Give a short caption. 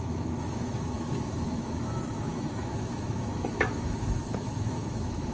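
Broth and rice boiling steadily in a large aluminium pot while a metal slotted spatula stirs.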